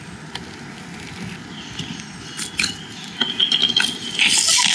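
Hand pepper grinder being twisted: a few light clicks as it is picked up, then a fast, dense run of crackling clicks as the peppercorns are ground, starting about four and a half seconds in.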